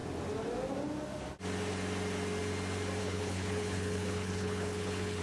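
A vintage car's engine rising in pitch as it revs. After a cut comes the steady, even drone of a car ferry's engine.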